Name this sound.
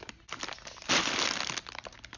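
plastic bag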